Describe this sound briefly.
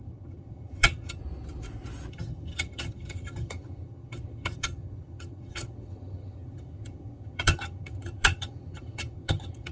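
Hand tools and metal parts of a Stihl cut-off saw clicking and clinking during hands-on disassembly.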